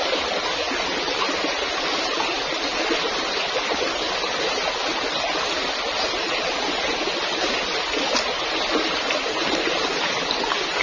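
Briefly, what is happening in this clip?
A shallow stream running over rocks: a steady, even wash of water that does not change.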